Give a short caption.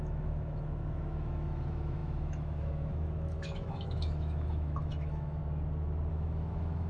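Kubota RX-503S mini excavator's diesel engine running steadily, heard from inside the cab.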